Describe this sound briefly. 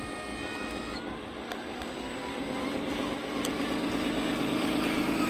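Radio-controlled scale model Volvo FMX 8x8 dump truck driving slowly over wooden planks, its drive making a steady motor-and-gear whine.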